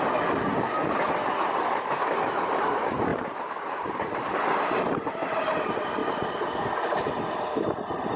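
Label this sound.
train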